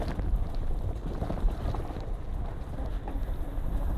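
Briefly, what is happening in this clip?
Mountain bike riding down a rocky dirt singletrack: tyres crunching over dirt and stones and the bike rattling over bumps, with wind rumbling on the microphone.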